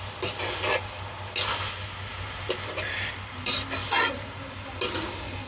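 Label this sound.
stirring spatula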